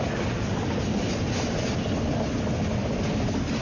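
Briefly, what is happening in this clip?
Freight train cars rolling steadily past, steel wheels clicking and clattering on the rails in a continuous stream, with a few brief high wheel squeals.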